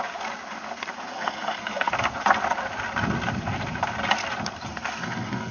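Horse-drawn wooden carruncho (a rustic drag on log rollers) rattling and scraping over a dirt road, a rough crackle of many small knocks, with a low rumble joining about halfway through.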